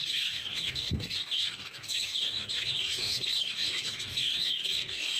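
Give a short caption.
A flock of budgerigars chattering and chirping all at once, a dense and unbroken warble of many overlapping calls.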